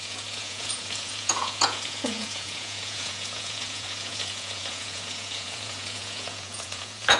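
Chopped vegetables sizzling in melted butter in a nonstick pan, a steady frying hiss. A few light clicks of a spatula against the pan about one and a half seconds in, and louder scraping and knocking of the spatula as the vegetables are stirred near the end.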